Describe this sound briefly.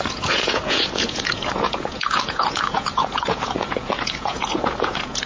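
Close-miked eating of raw shrimp topped with fish roe: shells being pulled apart and bitten, with wet chewing and crunching. Dense sharp clicks and crackles throughout, with no pause.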